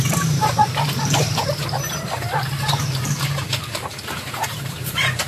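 Sows feeding at a trough, with wet chewing and smacking clicks over a steady low drone, and chickens clucking now and then.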